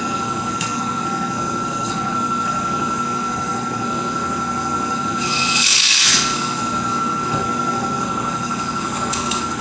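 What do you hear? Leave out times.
A steady mechanical hum with a constant high whine runs throughout.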